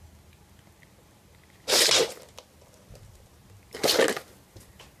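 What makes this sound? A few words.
dog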